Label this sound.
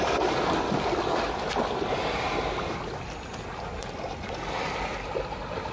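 water splashing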